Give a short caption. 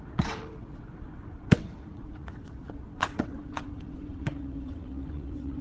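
A basketball hitting the rim and bouncing on the hard outdoor court: a string of sharp, separate thuds.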